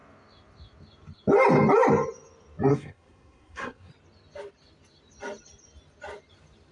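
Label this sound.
dog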